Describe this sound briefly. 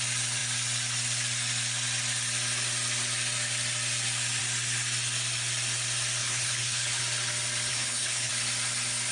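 Vibratory bowl feeder running steadily: a constant low electromagnetic hum with a dense, even rattling hiss of metal washers shaking along its spiral track.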